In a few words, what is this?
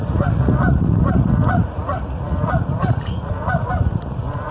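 goose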